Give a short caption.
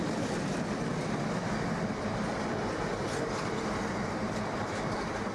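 A British Rail Class 60 diesel locomotive, with its eight-cylinder Mirrlees engine, approaches and passes hauling a train of tank wagons, growing steadily louder.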